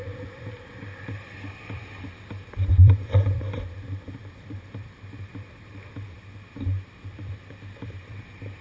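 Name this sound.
traffic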